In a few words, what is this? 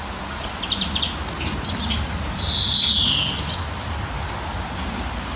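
rain and birds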